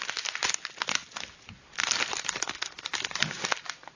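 Small clear plastic zip-lock bags of round diamond-painting drills crinkling as they are shuffled and handled, a dense run of irregular crackles that eases briefly midway.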